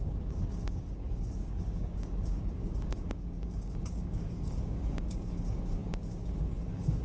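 Cabin noise of an Airbus A320 rolling on the ground after landing: a steady low rumble of its CFM56 engines and wheels, with short sharp knocks here and there.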